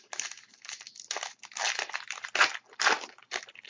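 Hockey card pack wrapper crinkling and rustling in an irregular string of bursts as it is torn open and handled.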